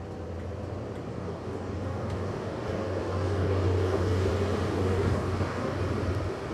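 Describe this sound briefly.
High Speed Train (InterCity 125) drawing away.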